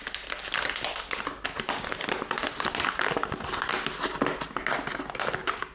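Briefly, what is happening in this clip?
Foil bag of ground coffee crinkling as it is handled and opened, a run of short, irregular crackles.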